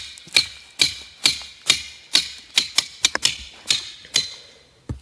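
A steel garden T-post being hammered into the ground with a short-handled hammer: about a dozen sharp strikes with a metallic ring, roughly two a second and quickening near the end, then stopping. The post is going in easily through soft ground. One dull thud follows near the end.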